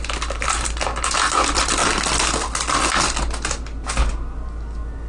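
Foil wrapper of a Topps 2019 Series 1 baseball card pack torn open and crinkled by hand, a run of crackles that stops about three and a half seconds in.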